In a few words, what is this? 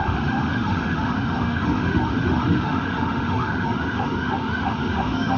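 siren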